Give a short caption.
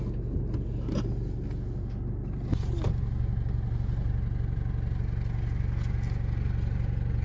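Car running, heard from inside the cabin: a steady low engine and road drone.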